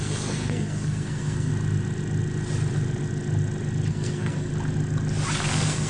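Boat motor running with a steady low hum, and a brief rushing noise near the end.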